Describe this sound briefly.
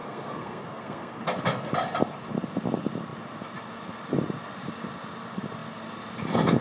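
Tracked hydraulic excavator's diesel engine running steadily while it moves rip-rap boulders.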